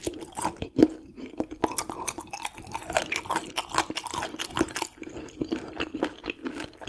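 Close-miked chewing of raw gizzard shad, with many irregular crisp crunches as the small bones are bitten through.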